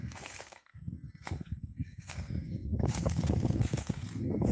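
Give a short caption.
Footsteps through dry grass and leaf litter.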